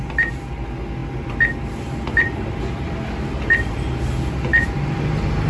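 Diebold ATM keypad beeping as a customer ID number is keyed in: six short, high beeps at uneven intervals, one for each key press.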